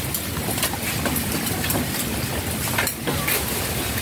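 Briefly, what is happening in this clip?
Wind rumbling on the microphone in light rain, with irregular sharp taps of raindrops.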